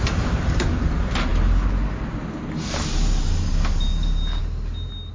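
Honda Super Cub C125's single-cylinder engine and road noise heard from the bike-mounted camera while riding, a low rumble with scattered light ticks and rattles. About two and a half seconds in, a loud hiss rises, and near the end a thin high beep sounds twice.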